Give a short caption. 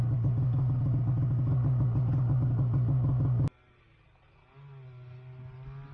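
Snowmobile engine running with a steady low hum.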